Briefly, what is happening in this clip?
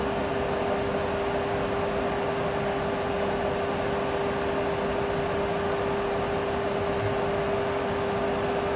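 Steady cockpit noise in a Boeing 737 Classic flight simulator on final approach: an even rush of air-like noise with a constant mid-pitched hum running through it.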